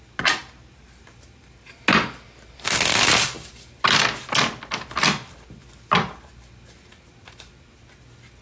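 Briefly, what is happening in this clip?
A deck of tarot cards being shuffled by hand.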